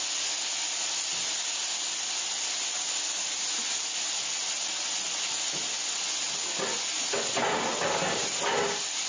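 Chicken fillets sizzling in hot oil in a non-stick frying pan: a steady frying hiss, with a brief louder, busier patch about seven and a half seconds in.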